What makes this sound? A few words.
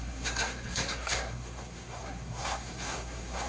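dog brush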